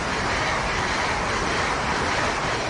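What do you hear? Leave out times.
Hitachi Intercity Express train passing through the station without stopping: a loud, steady rush of wheels on rail and moving air.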